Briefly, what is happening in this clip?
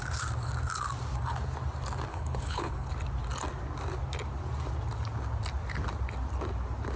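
Takis rolled tortilla chips being bitten and chewed.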